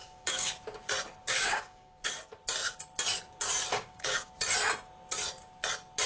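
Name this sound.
spatula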